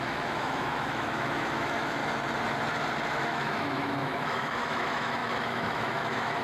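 Forage harvester chopping a standing crop, with the tractor and trailer running alongside: a steady engine drone under a continuous rushing noise.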